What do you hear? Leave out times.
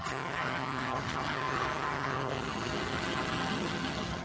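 Scania R620 lorry with its 16-litre V8 pulling past, the engine rumbling.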